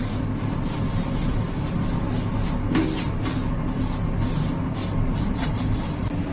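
Cloth wiping an ornate mirror and its frame: faint, quick swishing strokes, about two to three a second, that stop shortly before the end, with one small knock about three seconds in, over a steady low hum.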